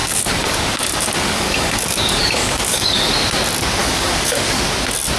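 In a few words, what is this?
ratchet wrench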